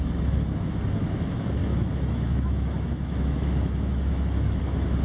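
Tour boat under way: its engine running steadily with a deep drone, with water and wind rushing past over it.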